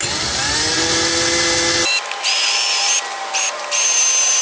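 Electric drill boring into a seized bolt in an outboard motor's bracket: a sharp click, then the motor spins up with a rising whine that levels off and runs on as a steady high whine, broken twice briefly near the middle.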